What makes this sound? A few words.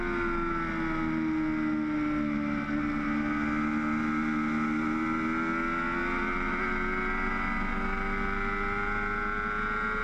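motorcycle engine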